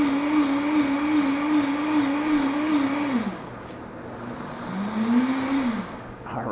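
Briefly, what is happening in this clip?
Countertop blender motor blending pine needles in hot water.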